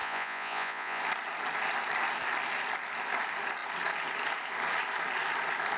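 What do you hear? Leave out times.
Sustained applause from many members of parliament clapping at their seats, holding steady throughout.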